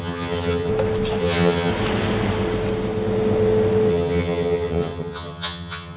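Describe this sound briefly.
Steady hum of kitchen machinery with a held mid-pitched tone and a few light clicks and taps.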